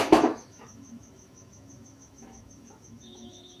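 A brief, loud rush of noise right at the start as the gas stove burner catches, then a cricket chirping steadily, about five high chirps a second.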